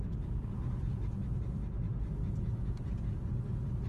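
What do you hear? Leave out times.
A car driving on wet pavement, heard from inside the cabin: a steady low rumble of the tyres and engine.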